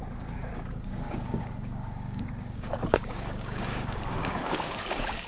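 Small boat's outboard motor idling low while the boat drifts up to a floating goose, with water noise. There is a sharp knock about two and a half seconds in and another just before the end.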